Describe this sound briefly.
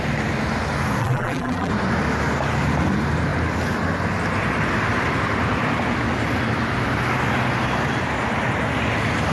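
Busy city road traffic: cars and a van passing close by one after another, a steady mix of engine and tyre noise.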